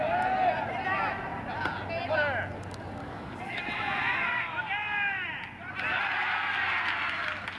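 Several voices of players and onlookers calling out across a baseball field, overlapping one another, with a burst of raised voices about three and a half seconds in as a runner is tagged out stealing second base.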